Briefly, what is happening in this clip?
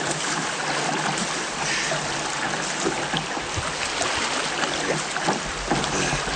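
Steady rush of river water around a paddled canoe, slowly growing louder.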